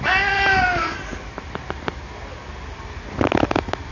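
A cat meowing once, a short call with a falling pitch, about a quarter second in; near the end, a quick cluster of sharp clicks and knocks.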